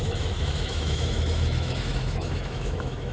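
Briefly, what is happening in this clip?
A Škoda 105/120-series saloon driving past slowly over cobblestones.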